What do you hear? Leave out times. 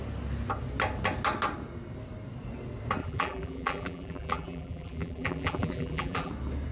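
Light metal taps on a new rear crankshaft oil seal as it is tapped around its rim into the bore of a Toyota 1NR-FE engine block. The taps come irregularly, some in quick clusters of two or three.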